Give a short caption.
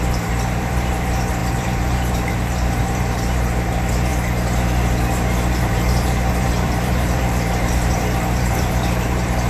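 Aquarium water bubbling and trickling steadily over a low, steady hum from the tank's running equipment.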